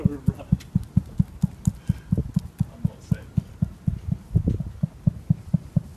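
Steady low throbbing, an even pulse of about five soft thumps a second.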